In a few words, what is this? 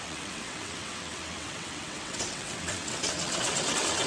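sewing machine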